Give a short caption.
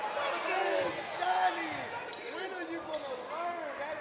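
Basketball game sound in a gym: a ball bouncing on the hardwood, with indistinct players' voices and calls echoing in the hall.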